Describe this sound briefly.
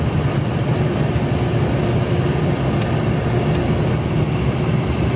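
Steady drone of a car driving, heard from inside the cabin: low engine hum and road noise.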